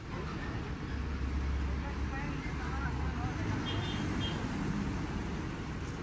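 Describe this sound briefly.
Steady low drone of street traffic and a nearby vehicle engine, with indistinct voices of people talking.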